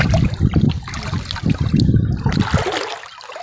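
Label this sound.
water splashing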